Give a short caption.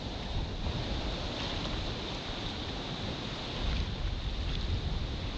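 River water rushing around a whitewater kayak as it drifts toward a rapid, with wind rumbling on the microphone.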